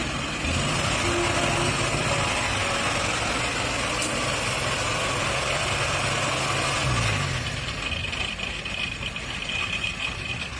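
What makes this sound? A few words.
combine harvester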